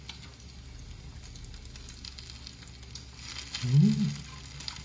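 Pork belly sizzling on a grill pan: a faint steady hiss with scattered crackling pops that grow busier in the second half. About four seconds in, a short hum from a person, rising in pitch.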